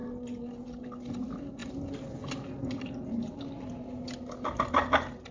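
Close-up chewing and wet mouth sounds of a person eating rice and fried food by hand, with small scattered clicks and a short flurry of louder smacking about four and a half seconds in.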